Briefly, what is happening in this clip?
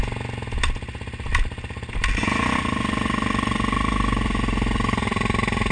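Dirt bike engine running at low revs.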